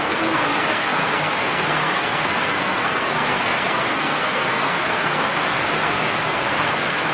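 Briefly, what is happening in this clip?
Steady rain falling on tree foliage, an even, unbroken hiss.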